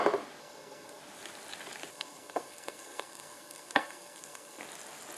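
Hot water poured from a glass electric kettle onto dry instant noodles in a paper cup: a faint, steady pouring with a few light clicks.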